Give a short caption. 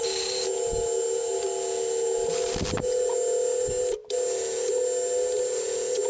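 Metal lathe running with its chuck spinning, a steady whine from the headstock drive.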